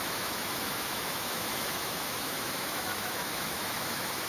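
Steady rush of flowing river water, a loud, even hiss with no breaks.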